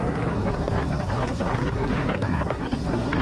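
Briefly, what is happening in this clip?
Wind buffeting the camera microphone while a mountain bike is ridden at speed on a sandy dirt trail, over a steady low rumble of tyres on dirt, with frequent small knocks and rattles from the bike over bumps.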